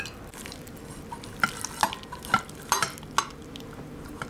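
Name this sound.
pouring liquid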